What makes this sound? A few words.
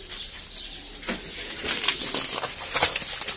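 pigeon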